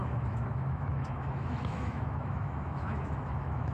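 A few faint, light taps of a soccer ball being dribbled on a hard court, over a steady low rumble and distant voices.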